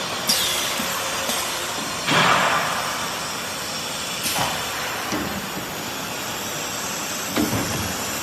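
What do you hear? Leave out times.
Steady workshop machinery noise from a CNC router's automatic loader, broken by several short hisses of compressed air as its pneumatic suction cups and cylinders grip, lift and release a plywood sheet.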